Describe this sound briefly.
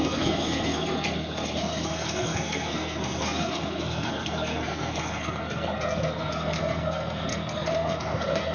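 John Deere 5405 diesel tractor running under load while its front-mounted cutter chops standing cotton plants, a steady engine with a mechanical rattle.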